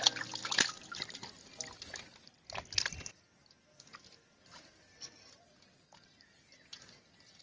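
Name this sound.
water splashing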